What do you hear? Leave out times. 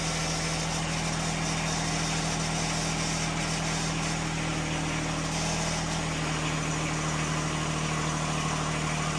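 Tractor engine running steadily near idle, its note shifting slightly a few times.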